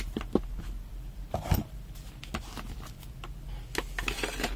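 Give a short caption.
Soft rubber protective boot being worked off a handheld multimeter's plastic case: scattered light clicks and knocks, with a few longer rubbery rasps of rubber dragging on plastic.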